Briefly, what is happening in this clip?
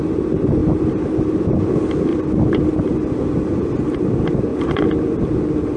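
Car driving, heard from inside the cabin: a steady engine hum that drifts slightly in pitch, over constant road rumble, with scattered short knocks and rattles from bumps in the road.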